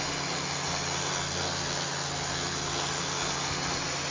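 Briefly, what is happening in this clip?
Kärcher HD 6/13 CX professional pressure washer running, its rotary-nozzle jet spraying hard onto concrete paving tiles: a loud, steady rush of water with a steady hum underneath.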